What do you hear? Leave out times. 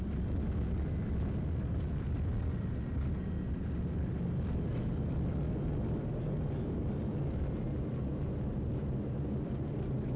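Dornier 328 engines droning in the cabin on final approach, their tones slowly falling in pitch.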